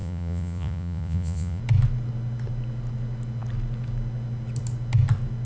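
A few scattered clicks from a computer keyboard and mouse as text is edited, the loudest about two seconds in and a short cluster near the end, over a steady low hum.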